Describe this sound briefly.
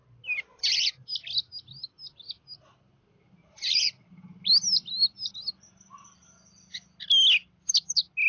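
Oriental magpie-robin (kacer) singing: rapid bursts of varied high chirps, whistled notes and sharp calls, broken by short pauses.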